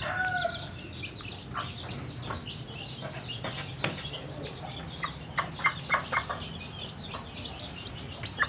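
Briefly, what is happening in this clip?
Young chicks peeping rapidly and continuously.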